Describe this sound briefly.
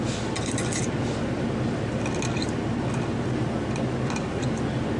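Metal quill pen nib scratching across a glass sheet as it draws fine lines of enamel.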